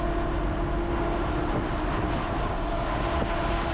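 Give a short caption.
A truck's engine and road noise heard from inside the cab while it drives, a loud, steady drone with a constant hum.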